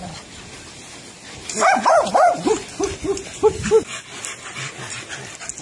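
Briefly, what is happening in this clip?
A dog barking in quick, high yipping runs.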